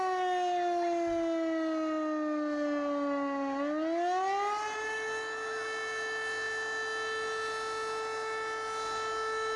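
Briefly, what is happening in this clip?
Volunteer fire station's alarm siren sounding to call out the crew for an emergency turnout.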